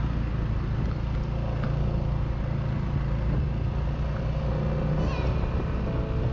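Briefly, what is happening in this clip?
Steady low rumble of wind and road noise while travelling along a road.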